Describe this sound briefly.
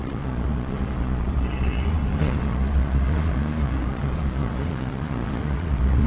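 Steady low rumble of street traffic.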